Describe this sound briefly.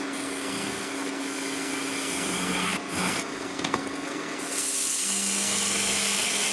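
Wood lathe running, with a steady motor hum, while a hand-held turning tool cuts the spinning apple wood blank: a loud hissing scrape that stops and starts as the tool is lifted and set back on the wood.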